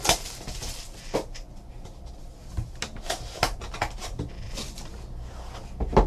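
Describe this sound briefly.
Clear cellophane wrapper being torn and crinkled off a small cardboard trading-card box, with irregular crackles, rustles and light taps as the box is handled and opened.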